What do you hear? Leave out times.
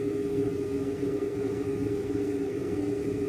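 Steady hum of a running kitchen appliance motor, holding an unchanging low drone throughout.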